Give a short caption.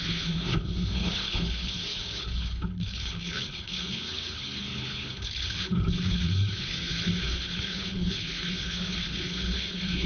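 Half-ton pickup demolition-derby truck's engine running hard, heard from inside the stripped cab.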